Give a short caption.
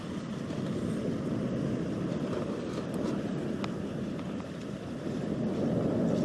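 Wind blowing across the microphone, a steady low noise that swells and eases slightly.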